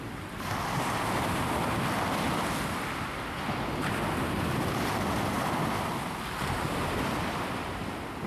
台1線, Fangshan Township, Pingtung County - Wave crash
On the beach, traffic sound, Sound of the waves, Wave crash
Zoom H2N MS+ XY
Fangshan Township, Pingtung County, Taiwan, 24 April 2018, ~10:00